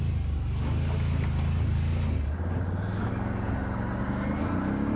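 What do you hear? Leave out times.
Can-Am Renegade 1000 XMR ATV's V-twin engine running.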